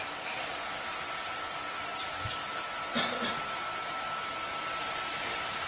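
Steady hiss of background noise with a faint, thin, steady tone running through it and a few faint ticks.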